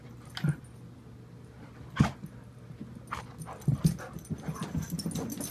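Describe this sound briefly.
Two dogs playing chase.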